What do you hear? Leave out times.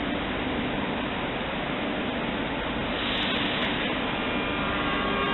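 Barcelona metro electric trains in an underground station.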